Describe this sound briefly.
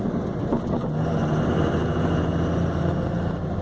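Car engine heard from inside the cabin, its pitch rising and falling again and again as the car speeds up and eases off in slow stop-and-go traffic, over steady road noise.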